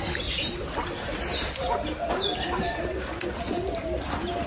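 Pigeons cooing: a steady run of soft, low coos, a few a second, with a couple of sharp clicks near the end.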